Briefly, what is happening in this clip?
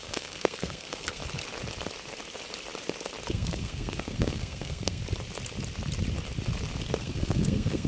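Rain falling on wet asphalt and a puddle: a steady patter of many small drop ticks. A low rumble swells and fades several times underneath.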